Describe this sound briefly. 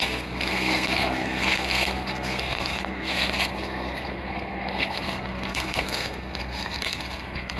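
Footsteps on dry leaf litter and gravel ballast, with irregular sharp cracks of twigs snapping underfoot.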